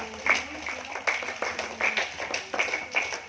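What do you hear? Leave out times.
Applause: a group of people clapping unevenly, the claps scattered and irregular, with a steady faint high tone beneath.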